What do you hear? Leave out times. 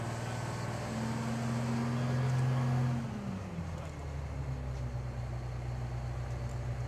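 Diesel engine of a mobile crane running steadily during a lift.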